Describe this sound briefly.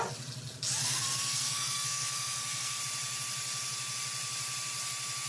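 Corded angle grinder cutting through the sheet-steel inner panel of a vehicle's rear door.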